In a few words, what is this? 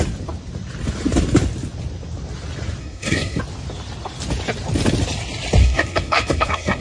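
chicken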